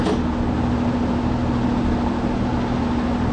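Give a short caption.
A steady mechanical hum under scattered metal clinks and clatters of tools and parts being handled.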